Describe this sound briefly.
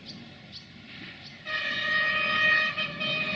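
Diesel multiple unit approaching with a low engine rumble that grows louder, birds chirping.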